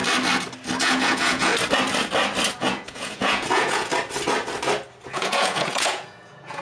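Handsaw cutting through wood in quick back-and-forth strokes, about two or three a second, which stop about six seconds in.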